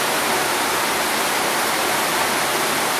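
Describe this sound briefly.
Steady sound of rain, an even hiss at a constant level.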